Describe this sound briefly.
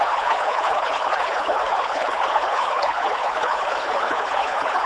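Spring-fed stream flowing and rippling over stones in a shallow channel, a steady rush of running water.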